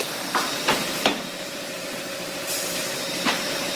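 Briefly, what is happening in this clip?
Two-cavity automatic PET bottle blow moulding machine running.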